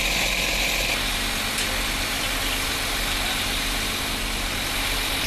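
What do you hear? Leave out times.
Steady drone of a fire engine running at the scene.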